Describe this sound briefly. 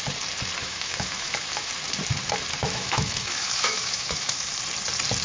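Steak and mushrooms sizzling in a steel frying pan on a wood-burning stove, with fat spitting in frequent sharp pops.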